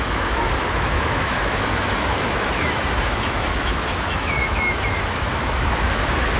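Steady outdoor street noise on a wet road: an even rushing hiss over a low rumble, with one short high chirp a little before halfway and three quick high chirps just past the middle.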